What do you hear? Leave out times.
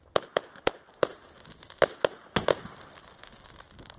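Fireworks.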